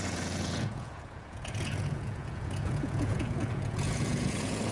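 Vehicle engines running with road noise, heard from inside a moving car, with a steady low hum under three surges of rushing hiss.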